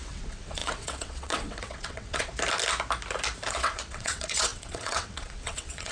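Small makeup items and their packaging being handled: faint, irregular crinkling, rustling and small plastic clicks, starting with one sharp click.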